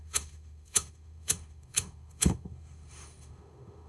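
1994 Zippo lighter's flint wheel struck with the thumb five times, sharp clicks about twice a second, the last strike the loudest, until the wick lights.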